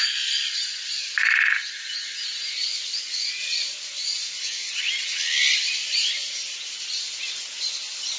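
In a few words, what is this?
frog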